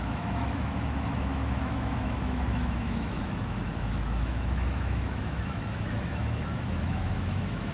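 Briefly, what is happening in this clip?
Steady low rumble of motor traffic.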